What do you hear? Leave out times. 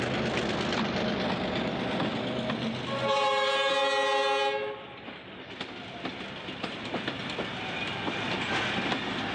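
Clyde/EMD G6B diesel-electric locomotive running under load as it draws nearer, growing louder.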